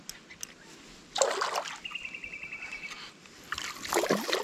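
Two bursts of surface splashing, about one and a half seconds in and again near the end, as a sooty grunter strikes at a topwater lure in shallow creek water. A short high trill sounds between them.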